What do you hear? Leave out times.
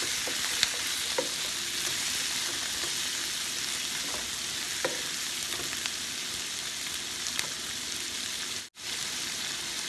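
Diced onion, carrot, tomato and green pepper sizzling in a hot nonstick pan, with a steady frying hiss.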